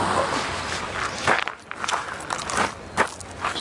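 Footsteps on a gravel or dirt roadside: a few irregular crunching steps through the second half, after a rushing noise that fades away over the first second and a half.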